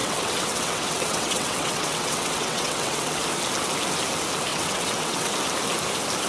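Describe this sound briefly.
Steady rain falling on forest foliage: an even hiss with scattered faint drop ticks.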